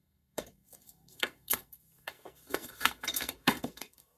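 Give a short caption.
A steel engineer's square, a knurled scriber and a small brass clip being set down and handled on a workbench.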